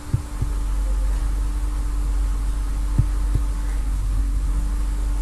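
Steady low electrical hum with a faint steady tone above it: the background of a voice-over recording, with about six soft, low thumps scattered through it.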